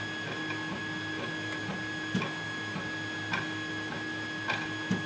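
Lock pick and tension wrench working a pin-tumbler lock cylinder clamped in a vise, making about half a dozen faint, irregular metallic clicks and scrapes as the tools go in and begin lifting pins. A steady electrical hum runs underneath.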